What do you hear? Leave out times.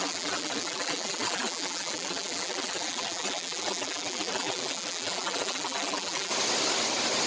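Small waterfall cascading over rocks into a pool: a steady rush of falling water, easing slightly in loudness over the stretch.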